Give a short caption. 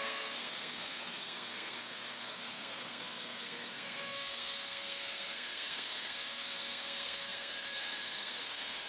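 KOMO CNC router spindle cutting a board: a loud, steady high hiss with a faint whine underneath.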